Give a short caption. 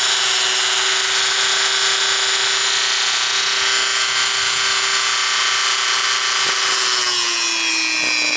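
Corded rotary tool with a cut-off wheel, running at a steady high whine.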